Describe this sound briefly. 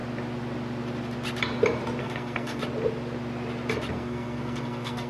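Steel transmission gears, shaft and drive chain clinking and knocking against each other and the case as the gear shaft is lifted and worked into place, with a few sharp metal knocks.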